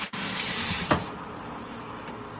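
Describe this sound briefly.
Kitchen tap running steadily into the sink.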